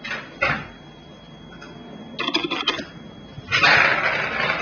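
A kitten batting at a circular plastic ball-track cat toy: a few light knocks and a quick run of clicks from paws on the plastic, then about two seconds of the ball rattling round the track, ending in a sharp knock.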